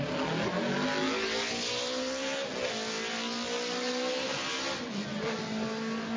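Classic racing motorcycles passing at full throttle, engines revving up through the gears, with a drop in pitch at each shift about two and a half seconds in and again about five seconds in.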